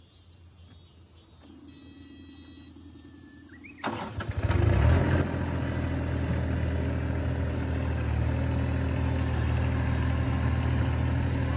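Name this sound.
excavator engine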